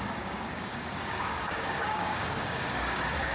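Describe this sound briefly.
Street traffic.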